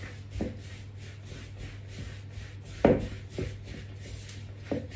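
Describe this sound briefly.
A mixing utensil scraping and knocking against a mixing bowl as crumbly dough of flour and melted ghee is stirred, in irregular strokes.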